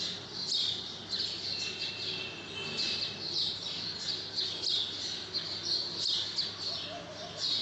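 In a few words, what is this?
bird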